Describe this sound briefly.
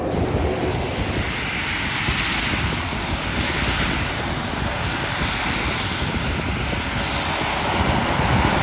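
ATR 72-500 airliner's twin turboprop engines running with propellers turning as it moves along the runway.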